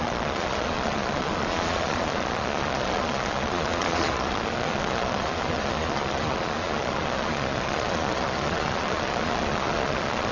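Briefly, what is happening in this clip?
A wide river rushing over shallow rapids: a steady, even rush of water.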